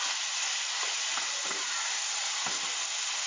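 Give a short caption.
Flour-dusted beef chunks sizzling in a frying pan as they sear over high heat: a steady hiss with scattered pops and crackles of spitting fat.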